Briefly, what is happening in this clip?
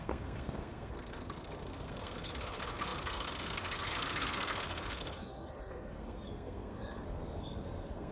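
Bicycle being handled on a quiet street.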